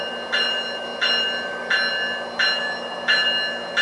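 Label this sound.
train bell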